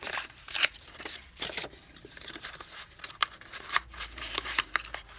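Paper rustling and crinkling as it is pressed and creased into an Altoids tin, with scattered light clicks and taps.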